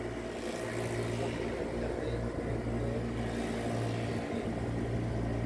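Air-conditioning condensing units running, their hermetic refrigeration compressors giving a steady low hum.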